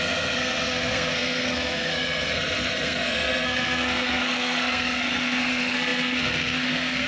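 Automatic CNC wood lathe polishing a turned wooden spindle: the polishing head's electric motor runs steadily with a constant hum while its spinning polishing wheel rubs along the turning wood with a steady hiss.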